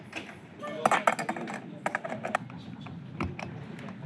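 Light metallic clicks and clinks of hand tools and small metal parts being handled at a workbench, in quick clusters about one and two seconds in.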